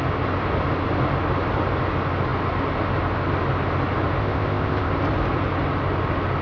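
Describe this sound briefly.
Troy-Bilt Vortex snowthrower running steadily under load as its auger housing bites into a snow drift, the engine hum and the churning snow blending into one even noise.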